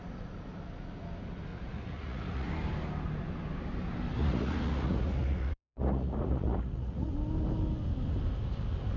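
Rushing wind and road noise on the microphone while riding a road bike, with motor traffic going by. The noise builds in the middle and cuts out completely for a moment about five and a half seconds in.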